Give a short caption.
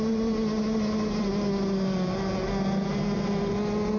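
Zenoah two-stroke gas engine of a Bonzi Sports 47 Skater RC boat running hard, heard from on the boat's deck as a loud, steady high drone.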